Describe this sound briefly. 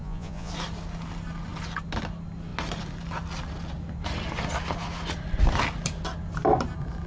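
Hands handling cardstock and satin ribbon on a craft mat: soft paper rustling and sliding, with scattered light taps and clicks against the mat.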